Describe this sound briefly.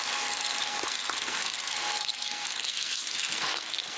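HO scale model train running along the track right at the microphone: a steady mechanical whir of small gearing with fine, rapid wheel clicking on the rails.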